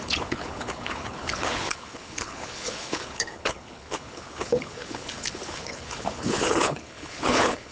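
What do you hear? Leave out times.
Close-miked eating of spicy raw-fish noodles.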